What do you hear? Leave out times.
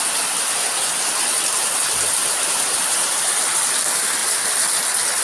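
Heavy rain falling steadily onto a tiled courtyard, roofs and broad leaves: an even, unbroken downpour.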